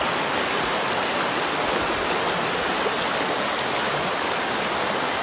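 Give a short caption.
Shallow rocky river rushing over stones in small rapids.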